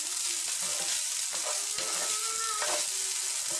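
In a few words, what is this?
frying food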